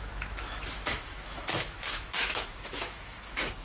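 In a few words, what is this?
cricket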